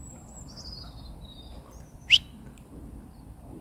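Bird chirps: a few faint, short, high falling calls in the first two seconds, then one sharp rising chirp a little past the middle, over a faint low rustle.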